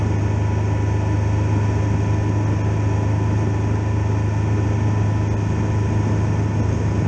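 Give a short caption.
Triumph Tiger Explorer XRx's three-cylinder engine running steadily at road speed with a low drone.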